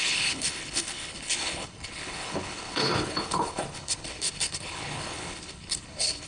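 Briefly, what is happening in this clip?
Tomatoes and masala sizzling in a steel kadai as a steel ladle stirs them.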